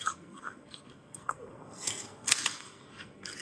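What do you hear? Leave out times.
Freezer frost scraped loose with a metal spoon and crunched between the teeth, in many short, irregular bursts.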